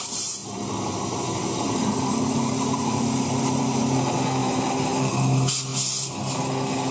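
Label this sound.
milling machine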